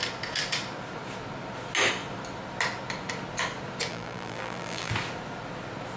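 Scattered small clicks and taps of a screwdriver and rifle parts being handled while a Ruger 10/22's action is screwed back into its stock, with one sharper knock about one and a half seconds in.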